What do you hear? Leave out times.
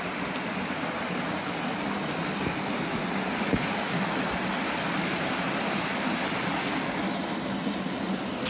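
Steady rush of a mountain stream flowing over rocks.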